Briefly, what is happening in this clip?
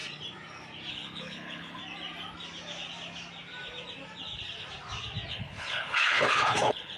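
Chickens clucking, with rapid high chirping and scattered sharp knocks of fired clay bricks being set in place.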